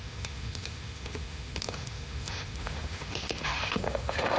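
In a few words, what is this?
pouring vegetables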